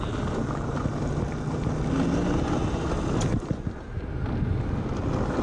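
Wind buffeting the microphone over the rumble of bicycle tyres rolling on a gravel path, with a single knock about three and a half seconds in.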